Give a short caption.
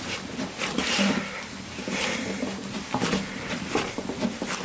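Dough being kneaded by hand on a wooden table.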